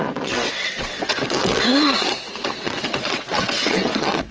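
Clicks, knocks and rustling from people shifting about and handling things inside a car's cabin, with a short hum that rises and falls about two seconds in.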